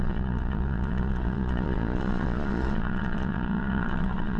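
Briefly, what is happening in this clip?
Folkrace car's engine running hard under load, heard from inside the stripped cabin during a race heat.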